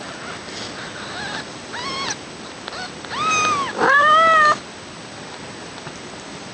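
Kitten mewing three times in a row, each call rising then falling in pitch, the last the loudest and longest.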